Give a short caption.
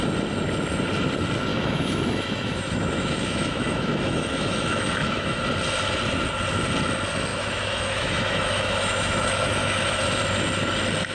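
Challenger MT865C tracked tractor's Caterpillar C18 diesel engine working steadily under load while pulling a reversible plough through the soil, growing gradually louder as it comes close.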